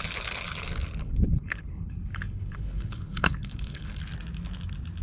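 Fishing reel being cranked with a fast, fine rattling that stops after about a second and a half, followed by scattered clicks and handling knocks over a low rumble of wind.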